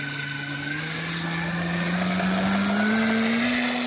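The propeller and motor of a large 3D-printed model aircraft (UAV) running up under throttle for its takeoff roll. It makes a steady pitched drone that rises in pitch for about three and a half seconds, then holds, and it grows fainter near the end as the aircraft rolls away.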